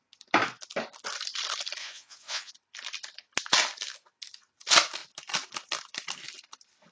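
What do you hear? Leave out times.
A sealed trading card box and pack being unwrapped by hand: plastic wrapping crinkling and tearing in irregular bursts, with sharp crackles and handling clicks.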